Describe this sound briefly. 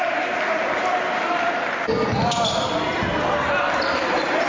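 Basketball dribbling on a hardwood court in an echoing gym, under the chatter and calls of spectators and players.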